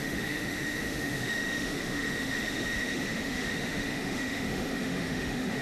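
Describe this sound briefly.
F-16 fighter jet engines running at taxi power: a steady high whine over a broad rushing noise.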